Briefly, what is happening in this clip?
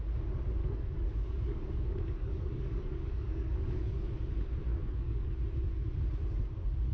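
Steady, loud low rumble of travel along a dirt path, mostly wind buffeting the microphone, with a fainter steady hum above it.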